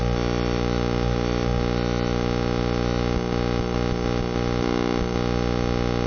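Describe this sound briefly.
Video colour-channel signals from a circuit-bent Sony Video Sketchpad toy heard directly as audio, modulated by oscillators through its CV inputs: a loud, harsh, steady buzzing drone of many stacked tones with a thin high whine on top.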